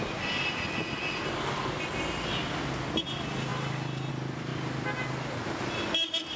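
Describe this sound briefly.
City road traffic with engines running and short car-horn toots now and then, over a background of voices. The sound changes abruptly a few times.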